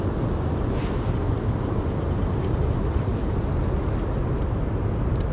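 Steady low outdoor rumble with no clear events.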